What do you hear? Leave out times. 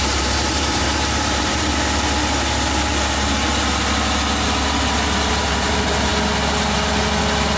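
Diesel engine of a Caterpillar motor grader running steadily as the machine works, pushing gravel with its blade; the drone slowly grows louder as the grader comes closer.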